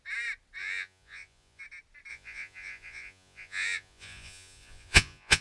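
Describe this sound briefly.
Rapid runs of duck quacking, in two stretches, broken by loud shotgun shots.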